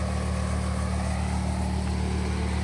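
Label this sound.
tractor engine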